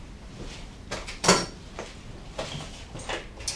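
A few faint, scattered knocks and clicks of things being handled on a workbench, the sharpest about one and a half seconds in.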